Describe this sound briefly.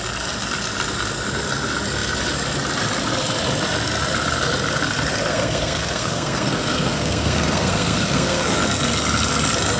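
Small electric motor and gears of an Eheim H0 model trolleybus with trailer whirring steadily as it runs its loop.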